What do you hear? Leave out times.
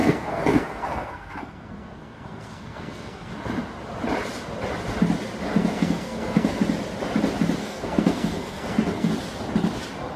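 Kintetsu electric trains passing through a station without stopping.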